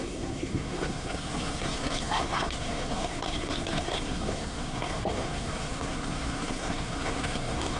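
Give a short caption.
Mutton curry frying and sizzling in a steel pan as it is stirred.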